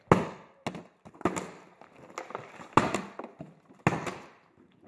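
Partly filled plastic water bottles being flipped and hitting the rubber floor: a series of sharp knocks and thuds, about six in five seconds, irregularly spaced.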